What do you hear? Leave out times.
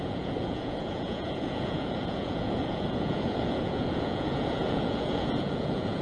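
Ocean surf breaking and washing across a flat rock shelf, a steady rush of water that swells louder a few times as bigger waves come in.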